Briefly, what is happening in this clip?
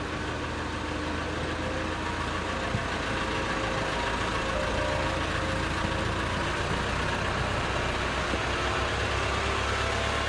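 Narrow-gauge diesel locomotive's engine running with a steady low hum as the loco pulls slowly out of its shed.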